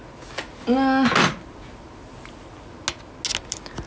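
A woman's short voiced syllable ending in a sharp click, then a few light, quick clicks and taps of a smartphone being handled close to its own microphone.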